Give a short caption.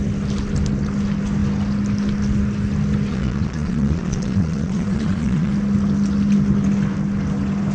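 A steady low hum from a small motor, holding one pitch throughout, over faint wind and water noise.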